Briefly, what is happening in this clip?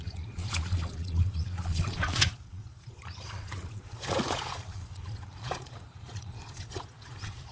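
Shallow river water sloshing and trickling as someone wades and gropes in it with bare hands, with several sharper splashes spread through.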